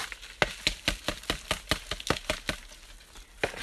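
Dry leek foliage crackling and snapping as it is handled: a quick run of sharp crackles, about a dozen in two seconds, then a few more near the end.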